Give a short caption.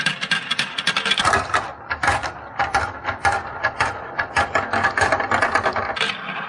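Marbles rolling and clattering down a plastic marble-run track: a continuous rattle of many quick clicks as they knock along the chutes and funnels.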